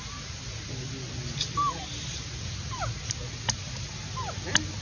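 Baby macaque giving short, high squeaky whimpers that fall in pitch, about four spread over a few seconds, with a few sharp clicks in between.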